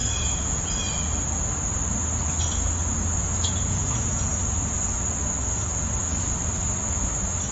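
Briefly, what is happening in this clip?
Steady high-pitched insect chorus, a continuous even buzz.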